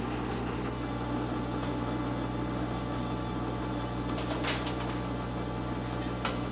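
Metal lathe running with the half nuts engaged, the lead screw driving the carriage while a single-point threading tool takes a deep cut into the steel workpiece. It gives a steady machine hum, with two short clicks in the second half.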